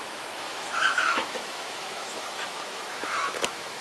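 A cockerel held down for caponizing surgery without anesthetic gives two short squawks, one about a second in and another a little after three seconds.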